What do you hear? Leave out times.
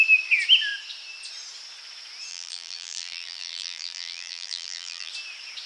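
Forest ambience.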